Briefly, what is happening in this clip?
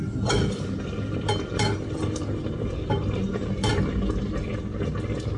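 Stainless steel pot lid clinking against the rim of the pot as it is taken by its knob and lifted.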